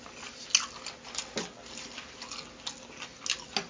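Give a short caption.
A person chewing deep-fried ribs close to the microphone: irregular soft crunches and wet mouth clicks.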